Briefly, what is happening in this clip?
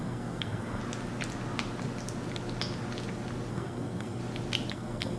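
Capuchin monkey chewing an overripe, mushy banana close up: irregular wet mouth smacks and clicks, over a steady low hum.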